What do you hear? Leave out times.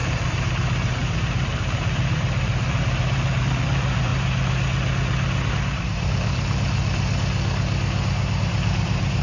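Boeing PT-17 Stearman's seven-cylinder Continental R-670 radial engine idling steadily on the ground, with a brief dip in level late on.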